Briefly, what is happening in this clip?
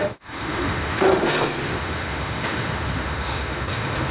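Bagged steel truck kingpins being handled and set down on a steel sheet: four sharp knocks of metal on metal, some with a short metallic ring, amid the rustle of plastic bags.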